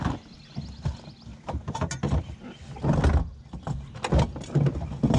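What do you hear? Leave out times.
Irregular knocks and thumps of handling on a bass boat, as a freshly landed bass and the gear are moved about to weigh the fish.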